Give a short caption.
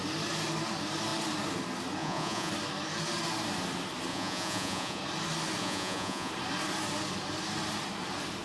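City traffic heard through a horn-type acoustic listening device: a continuous wash of cars passing, with wavering engine hum and tyre noise swelling and fading over and over.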